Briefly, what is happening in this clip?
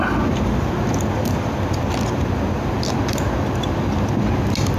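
Scattered sharp metallic clicks of a stainless steel Leatherman Rebar multitool being handled, its fold-out tools being swung out and snapping against the handles.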